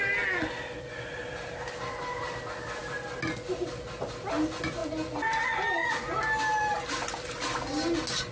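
Chickens clucking and crowing, with calls at the start and a longer one from about five and a half seconds in, over a faint steady hum. A sharp clink of metal tongs against dishware comes about three and a half seconds in.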